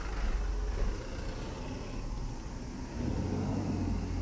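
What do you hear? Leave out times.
Road traffic passing close by.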